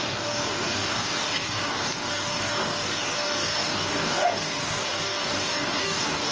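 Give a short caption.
A steady, loud rushing noise, like a running motor or fan.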